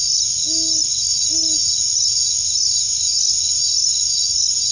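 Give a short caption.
A night chorus of crickets chirping steadily in a dense, high-pitched shimmer, over a faint low rumble.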